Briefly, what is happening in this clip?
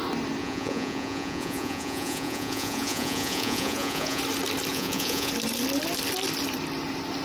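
Cooked macaroni and its cooking water poured from a pot into a perforated steel colander, the water splashing and draining through steadily.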